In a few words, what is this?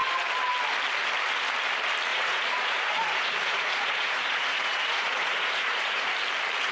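audience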